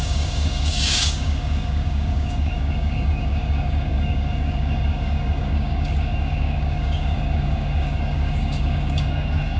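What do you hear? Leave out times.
Canadian Pacific diesel freight locomotives rolling slowly past close by.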